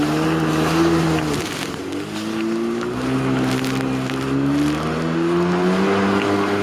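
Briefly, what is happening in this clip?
Jet ski engine running at speed.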